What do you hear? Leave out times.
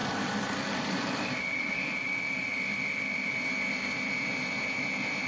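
E61-group espresso machine's pump running steadily under load while pulling an espresso shot.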